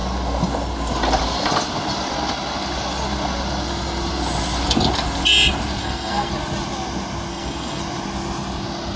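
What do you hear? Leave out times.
Doosan 140 wheeled excavator's diesel engine running under load as it digs and swings soil into a tractor trolley.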